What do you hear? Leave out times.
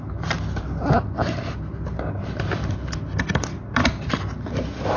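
Unboxing handling: a cardboard box's flaps being opened, with scattered sharp scrapes and clicks.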